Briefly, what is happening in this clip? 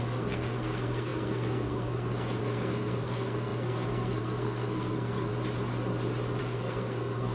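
Steady mechanical hum, like a fan or ventilation unit, running evenly throughout. Under it is a faint rustle of fingers scrubbing shampoo into hair.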